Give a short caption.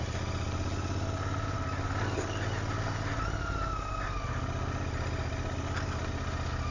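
Royal Enfield Interceptor 650's parallel-twin engine running steadily as the motorcycle rides a rough off-road track.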